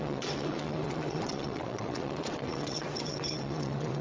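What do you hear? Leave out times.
Drill rifles being handled in an armed drill routine.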